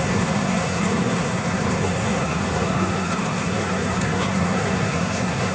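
Fiat Hitachi FD175 crawler dozer's diesel engine running steadily under load while the blade pushes soil and wood debris, with a few faint clicks and snaps among it.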